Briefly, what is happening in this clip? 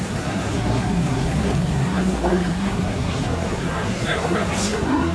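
A BMW M4's twin-turbo straight-six accelerating away from a slow corner.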